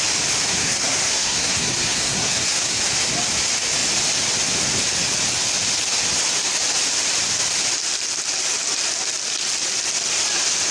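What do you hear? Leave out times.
Very heavy rain falling on a paved street.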